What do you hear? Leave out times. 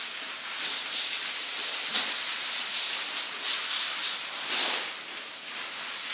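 Bottle filling line running: a steady machine hiss and clatter from the conveyor and rotary bottle table, with small glass bottles clinking against each other now and then.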